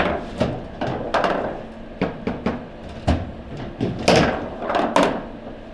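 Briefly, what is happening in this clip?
Table football game in play: the ball and the rod-mounted players knock and clack against each other and the table walls in quick irregular strikes.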